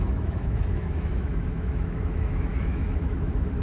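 Inside the cab of a Mercedes Sprinter turbodiesel van cruising at about 45 mph: a steady low road and engine rumble with a slight, thin high whistle over it. The owner guesses the whistle is a boost leak, perhaps a blown intake seal at the turbo, the kind of fault behind an underboost code and limp mode.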